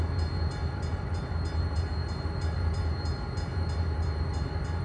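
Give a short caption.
Diesel-electric locomotives idling at a standstill.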